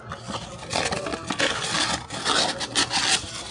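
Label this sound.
paper packaging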